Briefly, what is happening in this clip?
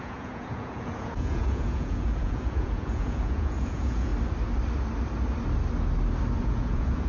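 Street traffic noise from passing road vehicles.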